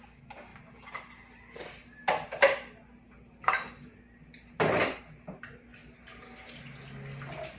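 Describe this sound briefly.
Washing up at a kitchen sink: plastic containers and dishes knocking and clattering irregularly, with short splashes of water.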